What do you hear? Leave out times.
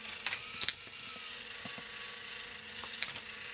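K'nex revolving ball lift running: a steady whir from the turning wheel under irregular sharp clicks and knocks as the plastic balls rattle against the K'nex rods and connectors.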